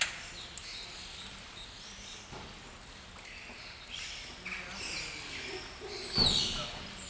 Soundscapes > Urban
20250521 Castelbuono morning pt2
recorded with an Oppo A9 mobile phone between 7:20 and 7:30 a.m. in Piazza Margherita in Castelbuono (PA) on 22 March 2025. The chirping of swallows can be heard. The cries of blackbirds, pigeons and other birds. A few cars pass through the square. One hears the voices of passers-by in the distance. Some laughter of young people passing by. Meowing of stray cats. Employees of the bakery overlooking the square move chairs and tables.
square, italy, birds, early, fountain, morning, freesound20, town